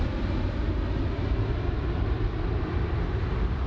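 Large airplane's engines running, a loud, steady deep rumble with hiss above it.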